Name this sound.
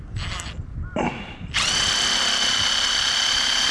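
drill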